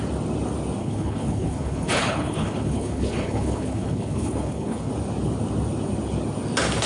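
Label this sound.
breathing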